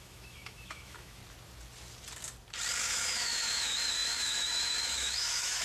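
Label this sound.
pole saw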